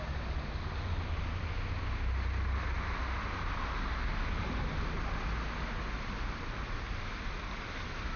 East Beijing Road, Shanghai - The night streets sound
Walking on the road, Binaural recording, Zoom H6+ Soundman OKM II
Shanghai, China, 30 November